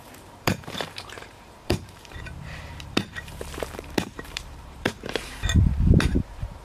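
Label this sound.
pickaxe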